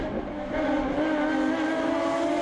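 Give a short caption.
Lucchini sports-prototype race car's engine at high revs. Its pitch climbs, drops sharply and climbs again as it accelerates hard through the gears.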